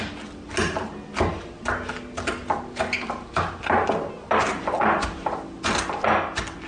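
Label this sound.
utensil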